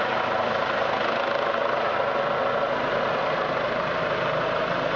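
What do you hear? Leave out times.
Airbus Helicopters H145M hovering low.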